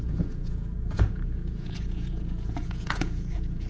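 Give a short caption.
Baseball trading cards being flicked and slid against each other in gloved hands.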